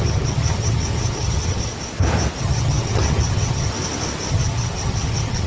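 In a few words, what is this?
chirping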